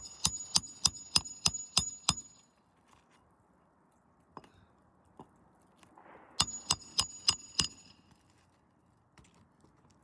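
Hammer striking metal on an asphalt-shingle roof, a quick run of about eight ringing blows, then after a pause a second run of about five, as nails are driven into the shingles.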